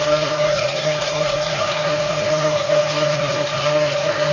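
Small home-made electric water pump running with a steady whine, its outlet jet splashing onto the ground.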